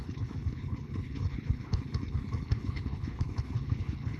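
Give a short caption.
Vintage tractor engines running steadily under load while pulling ploughs.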